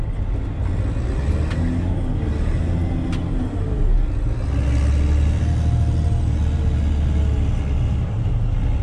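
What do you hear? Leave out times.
Caterpillar 120K motor grader's diesel engine running steadily, heard from inside the cab.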